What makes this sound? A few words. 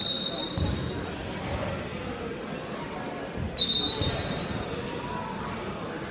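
whistle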